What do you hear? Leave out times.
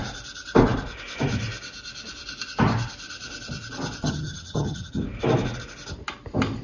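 Fine sanding stick rubbed lightly over the filled seam of a plastic model aircraft fuselage to smooth out scratches.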